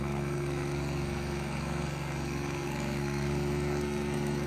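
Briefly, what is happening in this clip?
The engine of a vehicle at a tractor-and-semi pull runs loud and steady at one speed.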